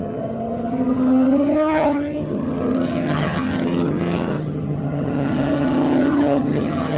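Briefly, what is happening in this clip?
Sport motorcycles, among them a Suzuki SV1000 V-twin, passing one after another through tight curves. The engines rev up and down as the riders shift and accelerate out of the corners, with short lulls between passes.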